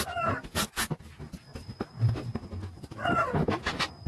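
Pneumatic brad nailer firing a few sharp shots into the plywood frame of a curved table, mostly within the first second or so. A short wavering pitched call is heard near the start and again near the end.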